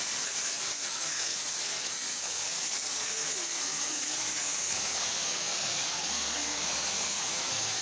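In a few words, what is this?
rain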